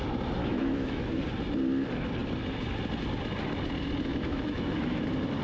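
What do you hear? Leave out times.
KTM 300 two-stroke dirt bike engine being ridden on a trail, its pitch rising and falling over and over as the throttle is opened and closed.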